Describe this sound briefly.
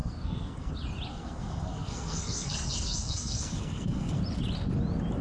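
Wild songbirds calling: scattered short high chirps.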